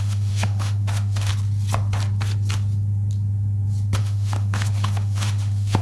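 A deck of tarot cards being shuffled by hand: a rapid, uneven run of crisp card flicks that pauses for about a second midway, then resumes. A steady low hum runs underneath.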